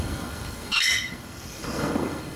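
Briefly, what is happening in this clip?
Whisky being poured from a glass bottle into a small tasting glass, a faint trickle.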